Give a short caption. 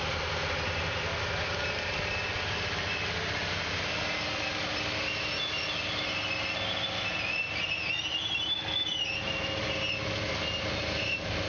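Ford TW10 tractor's turbocharged six-cylinder diesel engine running hard under steady heavy load as it drags a weight-transfer pulling sled.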